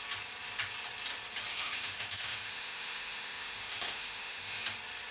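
Rotating K'nex ball machine running: plastic clicks and clatter from the K'nex track and parts. Single ticks come first, then a quick run of clattering clicks about one to two seconds in. A few more single clicks follow near the end.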